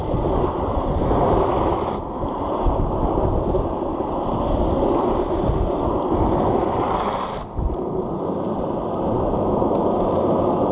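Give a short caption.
Longboard wheels rolling fast over asphalt, with heavy wind buffeting on the microphone.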